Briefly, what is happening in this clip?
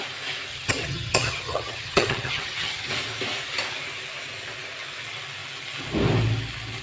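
Steel spatula stirring and scraping a frying tomato masala in a steel kadhai, the food sizzling.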